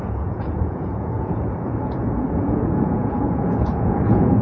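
Wind buffeting the camera microphone: a steady, fluttering low rumble, with a faint steady hum and a few light clicks over it.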